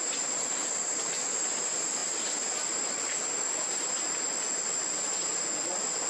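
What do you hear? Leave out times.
Steady, high-pitched drone of an insect chorus, with a few faint ticks.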